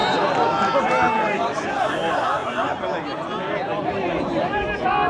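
Voices of football spectators and players on the pitch talking and shouting over one another, with a short steady high tone near the start.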